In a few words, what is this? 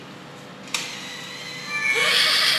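laughter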